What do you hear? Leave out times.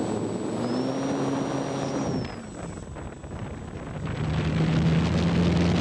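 Electric motor and propeller of a ParkZone T-28 radio-controlled warbird, heard from a camera mounted on its wing in flight: a steady motor hum that rises and falls in pitch several times as the throttle changes, over a rush of wind on the microphone.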